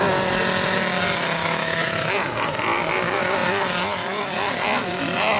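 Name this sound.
RC car engine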